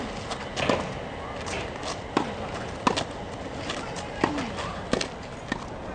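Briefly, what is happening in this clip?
Tennis ball struck by a racket and bouncing on a hard court during a rally.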